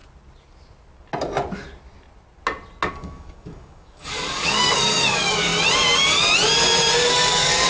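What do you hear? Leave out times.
Cordless drill-driver running in several bursts while driving fasteners on a car's exhaust fittings. The motor pitch wavers up and down in the first long run.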